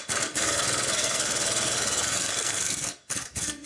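Impact wrench hammering on the bolt of a riding mower's deck pulley, loosening it: a short burst, then one long run of about three seconds, then a few quick blips near the end.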